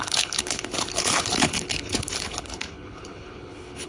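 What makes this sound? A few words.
foil wrapper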